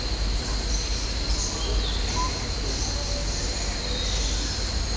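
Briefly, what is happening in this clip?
Forest ambience: a steady high-pitched insect drone throughout, with scattered short bird chirps and a constant low rumble underneath.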